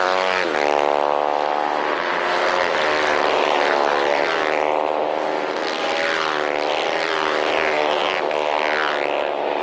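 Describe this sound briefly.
Engines of 150 cc racing karts on a dirt track. One kart engine runs close and loud.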